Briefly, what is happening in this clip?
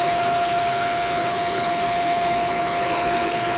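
Shark upright vacuum cleaner running steadily while being pushed over carpet. Its motor makes a constant whine over the rush of airflow.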